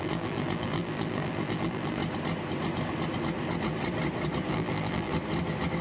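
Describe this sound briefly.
Pro stock pulling tractor's diesel engine running steadily near idle, with a few brief dips in its note.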